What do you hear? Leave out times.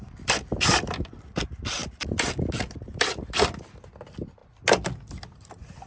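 Hard plastic parts clicking, knocking and scraping as a truck console lid's plastic cover panel is handled and worked free after its screws are out.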